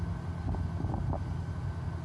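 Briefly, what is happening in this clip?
Mercedes-Benz CL550's V8 idling steadily through one-chamber mufflers fitted in place of the stock mufflers, a deep, even exhaust rumble.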